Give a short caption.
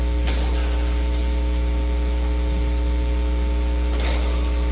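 Steady electrical mains hum through the sound system, with a few faint, brief rustles of Bible pages being turned.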